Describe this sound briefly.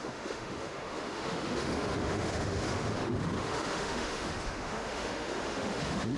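Sea waves surging and breaking against shoreline rocks, with wind buffeting the microphone in uneven gusts.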